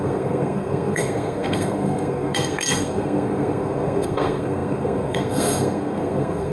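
Metal fork clinking and scraping on a plate while cutting into and picking up pancake: a handful of sharp clinks, loudest a little under three seconds in, over a steady low hum.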